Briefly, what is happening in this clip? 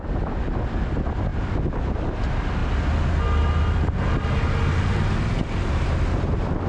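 Wind rushing over the microphone and city traffic rumbling while driving.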